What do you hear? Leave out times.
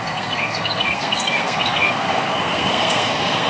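Several songbirds singing in short, repeated chirps over a steady background hiss.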